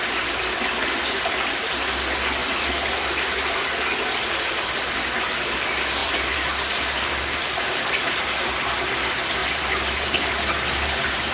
Maribor, Koroska cesta, Vinarjski potok - stream in tube under stret
Vinarjski potok, a little stream coming from the Vinarje area, crosses the street here in a big tube.
(SD702 AT BP4025)